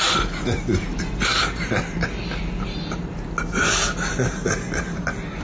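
A man laughing in breathy bursts, the strongest three near the start, about one and a half seconds in, and about four seconds in.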